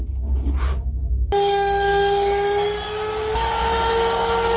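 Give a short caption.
Cordless drill driving a hole saw through a thick wooden block in several bursts, each spinning up with a rising whine and grinding into the wood.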